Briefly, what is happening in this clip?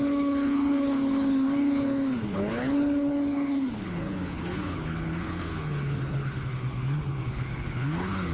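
Two-stroke mountain snowmobile engine running low.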